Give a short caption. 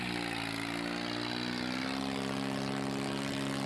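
Swaraj 744 FE tractor's three-cylinder diesel engine revving hard under heavy load while dragging a harrow through sand.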